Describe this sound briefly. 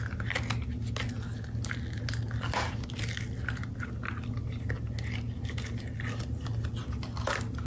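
Cured resin pieces being peeled out of a silicone mold: soft peeling and rubbing of the flexible silicone.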